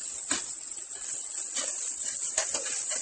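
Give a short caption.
Cooked rice sizzling in a frying pan while a metal spoon stirs it, scraping and clicking against the pan.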